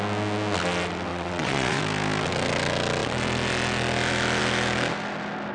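Contrabass clarinet amplified by an internal microphone and run through a fuzz pedal and pad reverb, playing a line of held low notes, each about one to two seconds long, with a heavily distorted, buzzy tone and a reverb wash behind it.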